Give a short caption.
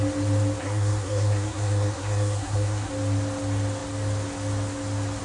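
A struck bell ringing on.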